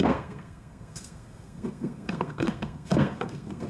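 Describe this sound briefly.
Wooden and plastic marble-run pieces being set into place: a series of separate knocks and clacks.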